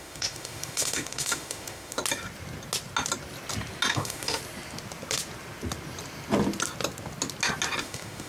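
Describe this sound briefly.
Irregular clicks, taps and crinkles of kitchen handling: a plastic ketchup squeeze bottle squeezed over glass baking dishes, and a spoon spreading the ketchup against the glass.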